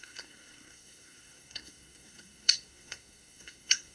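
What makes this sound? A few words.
transmission synchronizer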